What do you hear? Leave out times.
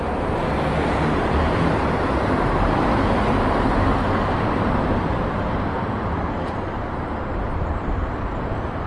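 Street traffic.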